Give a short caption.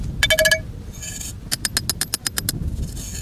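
A hammer striking a metal 50 mm exhaust tube, driving it into the soil for a soil core, in three quick runs of sharp metallic taps.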